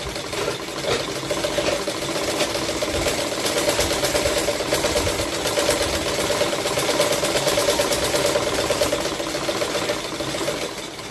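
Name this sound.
sewing machine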